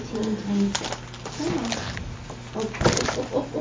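Laminated cards and a plastic-covered sheet being picked up and handled, rustling and crinkling about a second in and again around three seconds in. A short, low hummed vocal sound comes at the start.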